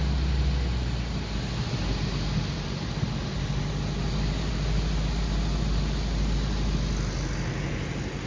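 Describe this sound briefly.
A single-engine Cessna's piston engine and propeller running at low power, with wind and cabin noise, as the plane comes down onto the runway and rolls out.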